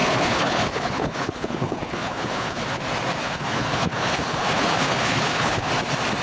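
Storm wind and rain rushing past a vehicle, heard from inside it: a steady hiss with brief gusty surges.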